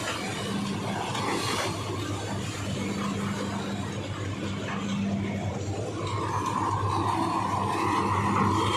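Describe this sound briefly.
Steady hum of sugar-mill machinery and idling tractor engines at the cane carrier, with people's voices over it.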